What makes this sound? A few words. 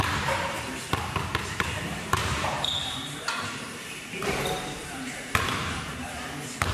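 basketball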